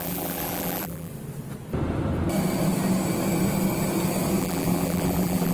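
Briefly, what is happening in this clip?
Jet airliner engine noise heard from the passenger cabin: a steady rush with a low hum.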